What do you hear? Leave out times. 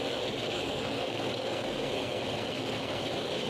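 Air Tractor 402B's Pratt & Whitney PT6A turboprop engine and propeller running steadily in flight, heard from the cockpit: a constant drone with a high whine over it.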